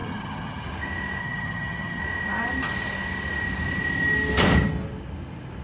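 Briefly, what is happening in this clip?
C14 Stockholm metro car running in a tunnel with a steady rumble.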